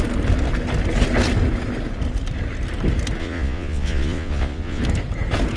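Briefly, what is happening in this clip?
Mountain bike descending a dirt singletrack trail, heard from the rider's own camera: wind buffeting the microphone, tyres rolling over dirt, and frequent rattles and knocks as the bike hits bumps and jumps.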